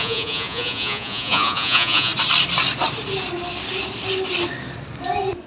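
A cloth rubbed back and forth over a dishwasher's metal control panel in quick, repeated wiping strokes, stopping about five seconds in.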